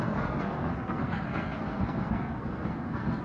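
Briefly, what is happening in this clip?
Narrow-gauge steam train, the Amemiya No. 21 forestry locomotive with its open passenger cars, running past: a steady rumble with a light clatter of wheels on the rails, slowly fading as it moves away.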